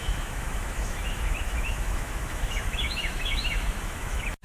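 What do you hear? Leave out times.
Outdoor river ambience.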